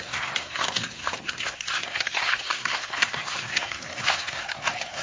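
A mass of small live fish flapping and splashing in a shallow net, making a dense, continuous crackle of tiny splashes and water dribbling.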